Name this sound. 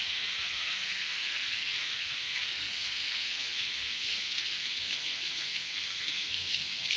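water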